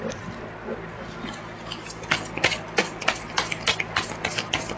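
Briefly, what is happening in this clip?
Tarot cards being shuffled by hand and dealt onto a marble tabletop.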